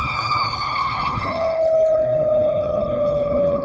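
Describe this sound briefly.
Several fire engine sirens sounding together.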